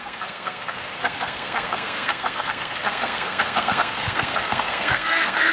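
Heavy rain pouring down: a steady hiss full of sharp drips and splashes. A few faint duck calls come in near the end.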